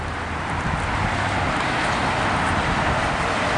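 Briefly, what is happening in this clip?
Steady road traffic noise, a continuous loud rush of passing cars with no clear breaks.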